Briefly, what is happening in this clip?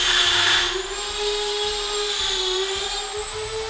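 Handheld rotary tool running at high speed, its burr grinding into a piece of antler to rough out the shape.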